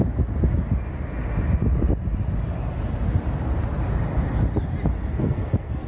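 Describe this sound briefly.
Wind buffeting a camera microphone outdoors.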